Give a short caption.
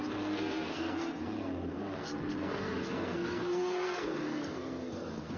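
Sportsman stock car engines racing on a short oval, two cars running close together. The engine note climbs on the straights and drops as they lift for the turns, over and over.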